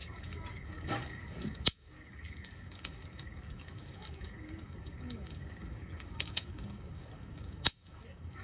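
Wood campfire crackling in a metal fire stand, with scattered sharp pops from the burning logs, the loudest about one and a half seconds in and near the end.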